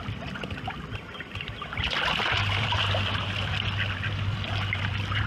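Water lapping and sloshing right at a camera held at the water's surface, with a louder splashing rush about one and a half seconds in.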